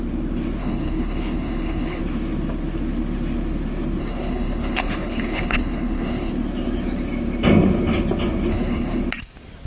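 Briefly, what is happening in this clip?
A motor or engine running steadily with a low hum.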